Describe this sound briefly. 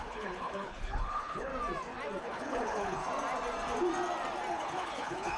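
Crowd of spectators cheering and shouting, many voices overlapping.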